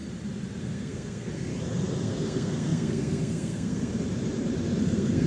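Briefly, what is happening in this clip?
Six-car ER9M electric multiple unit arriving and rolling past close along the platform, its running noise growing steadily louder as it draws near.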